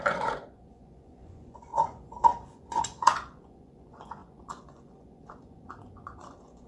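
Cooked chickpeas being scooped with a plastic measuring cup and poured into a plastic food processor bowl: a few sharp clicks and knocks about one and a half to two and a half seconds in, then lighter scattered ticks.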